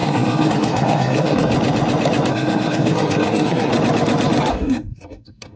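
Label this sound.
sewing machine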